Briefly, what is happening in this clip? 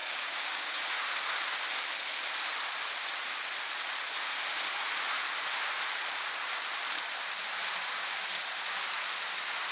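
Steady rushing road and wind noise of a bicycle riding on a paved path, picked up by a camera on the bike.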